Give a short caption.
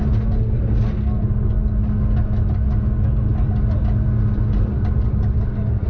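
Ford Fiesta rally car's engine running at steady high revs at about 140 km/h, heard from inside the cabin, its pitch holding level with no gear change. Under it is the rumble of tyres on gravel, with gravel ticking against the car.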